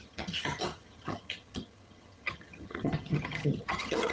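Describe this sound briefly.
Kittens' paws thumping and pattering as they run, jump and scuffle on carpet and a carpeted cat tree.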